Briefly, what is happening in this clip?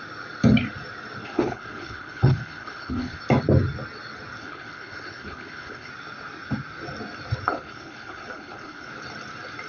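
A pot of water with apple pieces, parsley and bay leaves at a simmer, stirred with a wooden spoon.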